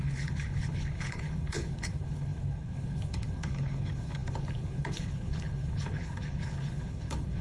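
Small Phillips screwdriver backing out the screws that hold an inkjet print engine in its plastic printhead housing: scattered light clicks and ticks, with one sharper click about one and a half seconds in, over a steady low hum.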